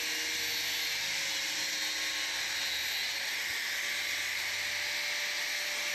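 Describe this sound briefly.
Electric angle grinder cutting through a motorcycle's black plastic rear mudguard: a steady high whine over a loud cutting hiss.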